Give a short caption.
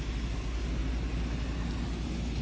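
Motorcycle ride through road traffic, heard from the pillion: a steady, loud low rumble of engine and road noise, with trucks and motorbikes passing close by.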